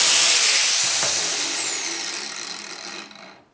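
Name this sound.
angle grinder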